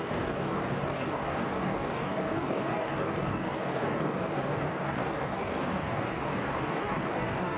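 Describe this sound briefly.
Steady jet aircraft noise: an even, unchanging rumble with a faint steady whine under it.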